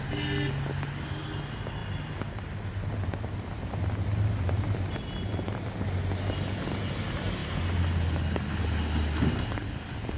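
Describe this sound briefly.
Rain falling with road traffic going by: a steady low engine hum that swells and fades as vehicles pass, and short horn toots now and then.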